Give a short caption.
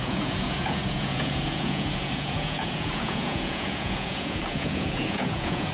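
Heavy semi-truck's diesel engine running, a steady low rumble, with a few short clicks.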